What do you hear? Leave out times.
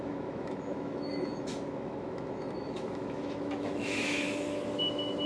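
Inside a New Flyer D60LFR articulated bus: its Cummins ISL 8.9L diesel and Allison B500R automatic transmission running under way.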